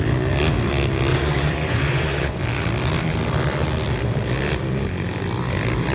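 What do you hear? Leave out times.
Engines of several racing ATVs running together, their overlapping notes rising and falling in pitch as the quads circle the dirt track.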